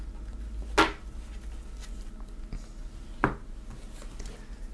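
Two sharp knocks on a wooden tabletop, about a second in and again about two and a half seconds later, as a stack of trading cards and a wax pack are handled, with faint rustling between.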